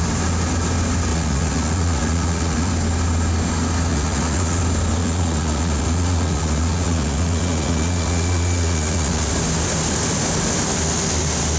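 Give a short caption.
Airliner cabin noise: a steady low rumble with an airy hiss.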